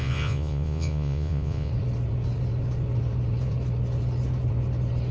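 Steady low hum, with a few faint light taps near the start and near the end.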